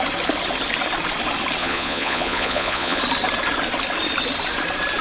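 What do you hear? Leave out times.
A steady, even hiss like trickling water, with a thin high-pitched tone and many faint scattered ticks: outdoor natural ambience.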